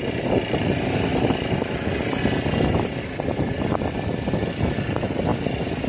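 Wind buffeting the microphone, a constant low rumble, over waves washing against shore rocks.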